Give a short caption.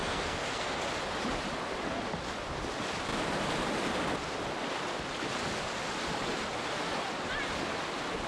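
Whitewater rapids rushing loudly and steadily, with wind buffeting the microphone. The level jumps up and down abruptly a few times.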